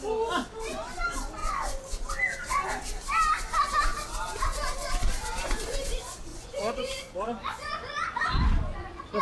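High-pitched voices chattering and squealing without clear words, with a fast faint ticking beneath them for a few seconds and a low thump about eight and a half seconds in.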